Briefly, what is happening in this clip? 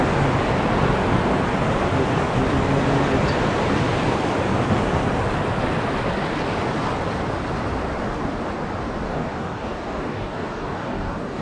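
Steady rushing of a river in flood, fast brown water pouring past a low crossing bridge.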